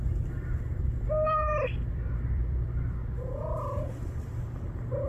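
A tortoiseshell cat meows three times: a longer, louder meow rising at its end about one and a half seconds in, then two shorter, softer meows.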